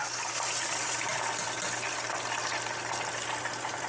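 Hot oil in a deep fryer bubbling and crackling around fried quail breasts as they are lifted out in a wire skimmer, with scattered small pops.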